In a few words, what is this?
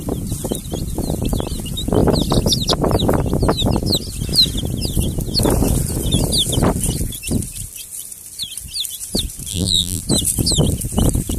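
chick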